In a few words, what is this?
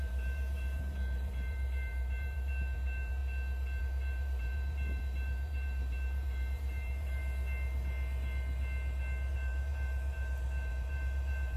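diesel locomotive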